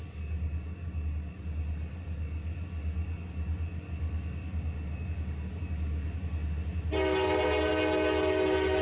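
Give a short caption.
Locomotive air horn sounding two long blasts for a grade crossing as the train approaches.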